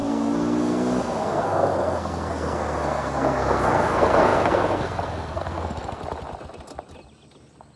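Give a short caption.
Kawasaki ATV engine revving up as it pulls away, fading with distance.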